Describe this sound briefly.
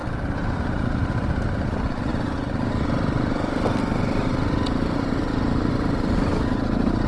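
BMW G 310 GS's single-cylinder engine running steadily as the motorcycle rides over a rough dirt trail, heard from on the bike with a continuous low rumble.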